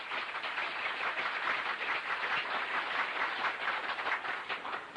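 Audience applauding, a dense clatter of many hands clapping that fades near the end.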